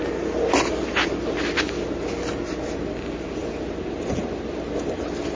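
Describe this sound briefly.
Scattered light clicks and scratchy rustles of a long-haired guinea pig moving and nibbling in hay bedding.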